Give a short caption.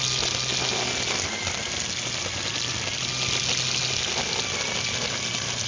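Corded electric GreenWorks string trimmer fitted with zip ties in place of string, running at speed and cutting through tall grass and weeds. A steady motor whine sits under a dense hiss of the ties slashing the grass, starting suddenly at the outset.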